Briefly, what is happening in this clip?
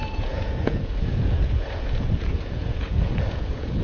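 Wind buffeting the microphone of a chest-mounted GoPro Hero 8 on a mountain bike ridden along a dirt road, a steady low rumble.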